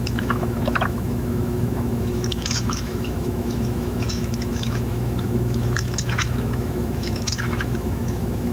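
Thin Bible pages being turned, rustling and crinkling in short scattered crackles, over a low steady hum.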